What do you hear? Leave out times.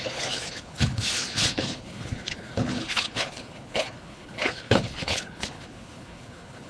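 Paper and cardstock being handled: sheets rustling, sliding and being folded and pressed flat, with light taps and clicks.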